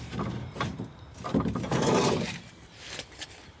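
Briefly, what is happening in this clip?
Long metal rods rattling and knocking against each other and the wooden wall as one is pulled from a leaning bundle.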